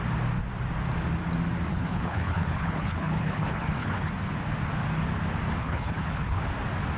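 Steady low rumble of road traffic, with no barks or other distinct sounds standing out.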